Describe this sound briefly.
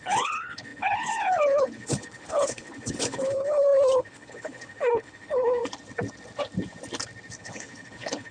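Two-week-old American Hairless Terrier puppies squeaking and whining as they crawl and nuzzle over each other, with rustling and crackling straw bedding under them.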